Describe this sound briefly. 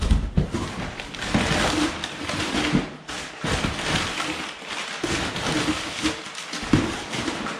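Large cardboard shipping box being opened by hand: flaps scraping and folding back, and brown packing paper rustling and crinkling as it is pulled out.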